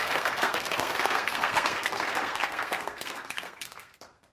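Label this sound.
applause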